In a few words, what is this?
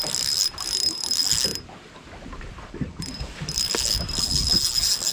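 fishing reel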